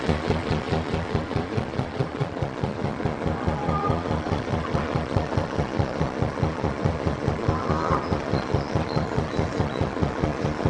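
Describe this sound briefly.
Traditional Petter McLaren B2 narrowboat diesel engine running steadily under way, with a slow, even thumping beat.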